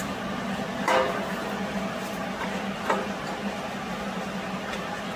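Steel exhaust pipe being handled and fitted together at a cut joint: metal clinks, with a sharp knock about half a second in and a lighter one a couple of seconds later. A steady low hum runs underneath.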